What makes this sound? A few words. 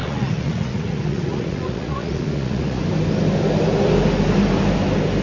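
engine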